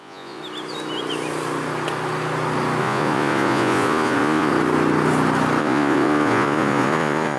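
BR232 'Ludmilla' diesel locomotive approaching with a freight train, its engine's low drone growing steadily louder. A few bird chirps about half a second in.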